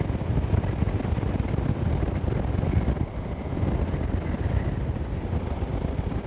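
Wind buffeting the microphone of a KTM 990 SMT motorcycle on the move, with the bike's V-twin engine and road rumble running underneath as a steady low drone. The level dips briefly about three seconds in.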